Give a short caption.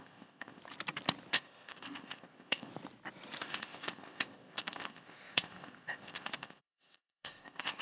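High-lift ratchet jack being worked under load to pull a soil access tube out of the ground: an irregular string of sharp metallic clicks and clanks from its ratchet mechanism.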